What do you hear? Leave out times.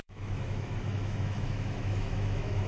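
Oil sizzling and crackling as vegetable Manchurian balls deep-fry in a pan.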